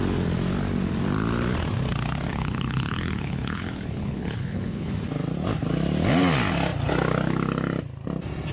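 Dirt bike engine running under the rider, its pitch wavering with the throttle over a rough track, with one quick rev up and back down a little past the middle. Near the end the sound cuts abruptly to other dirt bikes running.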